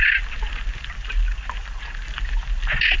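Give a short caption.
Amazon river dolphins calling.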